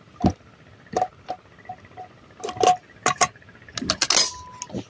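A string of sharp, irregular mechanical clicks and light knocks from handling a 12-gauge shotgun and its red dot sight, the loudest a little over four seconds in.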